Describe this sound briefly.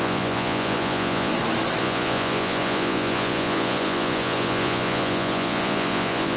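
Steady factory machinery noise: a constant rush with a low motor hum, unchanged throughout.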